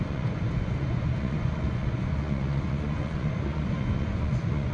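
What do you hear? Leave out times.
Steady low rumble of a Boeing 777-300ER's engines and airflow on final approach, heard inside the cabin by the wing, with a faint high whine over it.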